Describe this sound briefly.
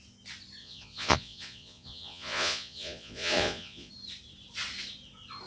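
Broody hen clucking softly over her chicks.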